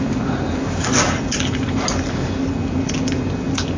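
A handful of light, sharp metallic clicks and clinks, spaced irregularly and the loudest near the end, over a steady low hum.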